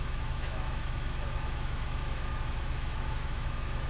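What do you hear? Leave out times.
Mini excavator's diesel engine and hydraulics running steadily with a low, even hum.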